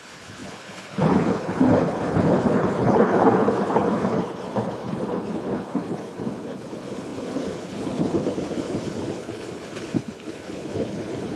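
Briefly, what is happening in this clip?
Thunder rumbling in two long peals over falling rain.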